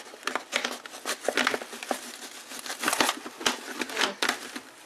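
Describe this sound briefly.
Clear plastic wrapping around a bottle crinkling and crackling as it is handled and cut open, in many short, irregular crackles.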